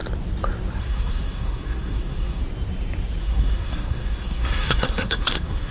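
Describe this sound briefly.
A steady low rumble.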